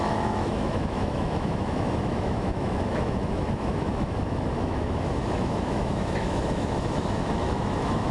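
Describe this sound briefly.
Stock race car's engine running hard at racing speed around an oval track, a loud, steady racket of engine and rushing noise. The engine pitch climbs a few times as the car accelerates.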